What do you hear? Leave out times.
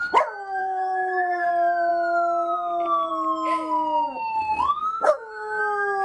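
Miniature schnauzer howling along to a played-back siren wail.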